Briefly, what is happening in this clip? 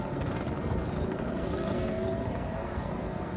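Engines of a procession of motor scooters and motorcycles riding past, their engine notes rising and falling as riders pass and rev.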